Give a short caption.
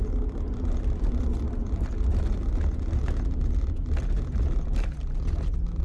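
A van being driven, heard from inside the cabin: a steady low rumble of engine and road noise, with a faint whine that slowly falls in pitch.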